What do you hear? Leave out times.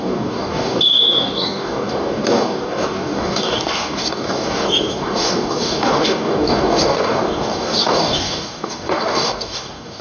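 Badminton doubles rally on a wooden gym floor.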